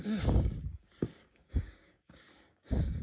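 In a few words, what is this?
breathing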